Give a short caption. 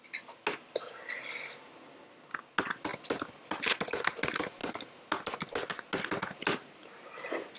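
Laptop keyboard typing: a few separate keystrokes.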